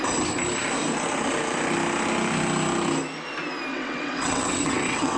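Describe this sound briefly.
Electric demolition hammer chipping into a hard concrete floor, running in long stretches with short pauses between them, its pitch sagging and recovering as it bites.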